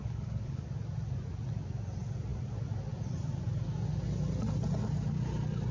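Steady low outdoor background rumble, growing a little louder about four and a half seconds in.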